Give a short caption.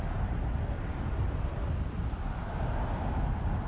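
Wind rushing over the microphone of a camera on a moving bicycle, mixed with road traffic.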